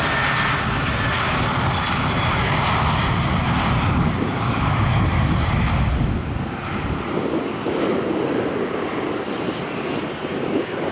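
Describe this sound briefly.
Airbus A320 jet engines at takeoff thrust during the takeoff roll.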